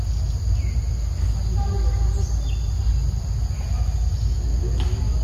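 Insects droning steadily in a high, even chorus over a low rumble, with a couple of brief, falling bird-like calls about half a second in and again near the end.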